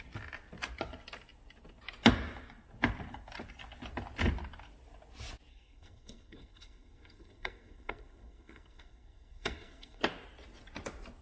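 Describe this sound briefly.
Plastic interior trim of a VW Golf Mk7 being pried off and handled: irregular clicks, snaps and knocks as retaining clips release and panels are moved.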